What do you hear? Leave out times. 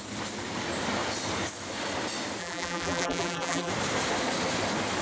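BNSF double-stack container freight train passing.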